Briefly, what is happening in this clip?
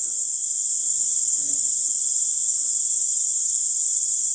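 Insects droning steadily at a high pitch.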